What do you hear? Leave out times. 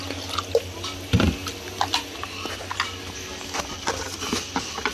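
Small knocks of chopped carrot pieces dropping into a plastic blender jar.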